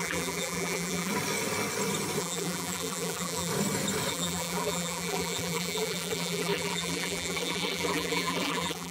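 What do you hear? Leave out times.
H0e scale model of a C50 narrow-gauge locomotive running on model track: a steady whirr of its small electric motor and gearing.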